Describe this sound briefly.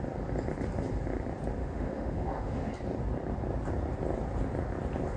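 Calico tabby kitten purring steadily while being scratched on the head.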